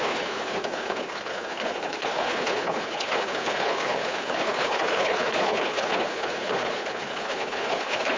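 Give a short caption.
Steady rain falling on the roof and windshield of a 1974 Plymouth Valiant, heard from inside the cabin: a dense patter of drops that gently swells and eases.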